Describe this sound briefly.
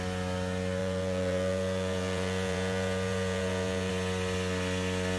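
Tohatsu V20ES portable fire pump engine running steadily under load while pumping a hose jet.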